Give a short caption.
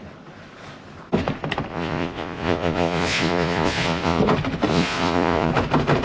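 Hands pressing and rubbing along masking tape on a wooden worktop edge.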